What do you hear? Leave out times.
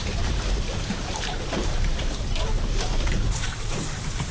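Wind buffeting an outdoor camera microphone: a steady, loud rumbling rush with scattered small clicks and knocks.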